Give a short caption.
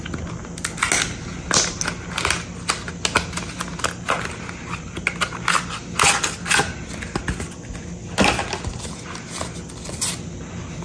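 Foil wrapper of a Pokémon trading-card booster pack crinkling and tearing, with scattered short rustles and taps of cards being handled.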